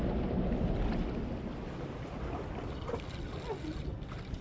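Wind noise on the microphone over water lapping against the rocks, steady and without any single loud event.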